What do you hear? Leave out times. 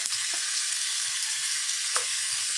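Food sizzling in hot oil in a frying pan, a steady frying hiss, with a wooden spoon stirring and now and then knocking against the pan.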